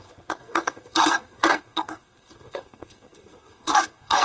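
Metal spoon stirring raw rice into tomato puree in a kadai: about six short scrapes against the pan, with a pause of nearly two seconds in the middle.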